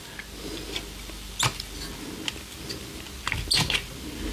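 A few light clicks and taps from small parts and tools being handled at a workbench, the strongest a quick cluster late on, over a faint low hum.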